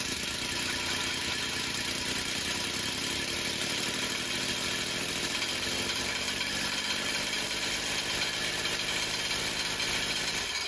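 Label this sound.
air engine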